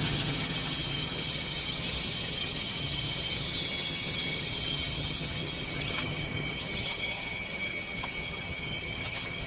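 Steady, high-pitched insect chorus, a continuous trill with a few short chirps over it.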